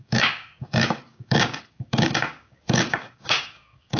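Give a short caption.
Kitchen knife slicing a red onion on a wooden cutting board.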